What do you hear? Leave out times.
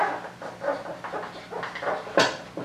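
Dry-erase marker squeaking and scratching across a whiteboard in short, irregular strokes as words are written.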